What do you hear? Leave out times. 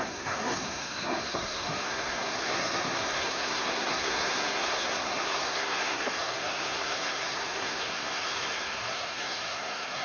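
A 140-year-old 4-4-0 steam locomotive hissing steam as it moves slowly.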